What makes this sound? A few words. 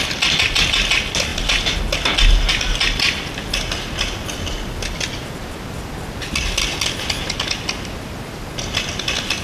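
paintball marker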